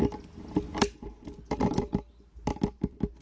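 A string of irregular light knocks and clicks, a dozen or so over a few seconds, the sharpest about a second in, as of things being handled and set down.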